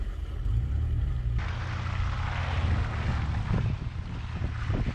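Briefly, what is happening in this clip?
An off-road 4x4's engine running under load in mud, its pitch rising and falling as it revs.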